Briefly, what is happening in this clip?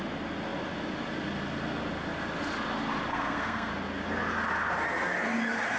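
Hyundai Sonata taxi driving slowly through an underground parking garage, its engine and tyres running steadily on the smooth floor.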